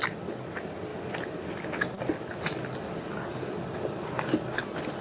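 A person chewing a mouthful of food, with many small wet clicks and crunches from the mouth.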